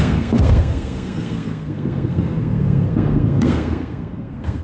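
Fireworks going off: a sharp bang under a second in, a fainter crack past the halfway mark and another loud bang near the end, over a low rumble.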